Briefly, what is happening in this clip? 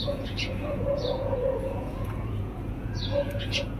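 Small birds chirping.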